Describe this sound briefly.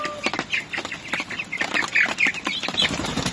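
Young chickens calling in many quick, high chirps and squawks as they are handled and lifted out of a wire carrier cage.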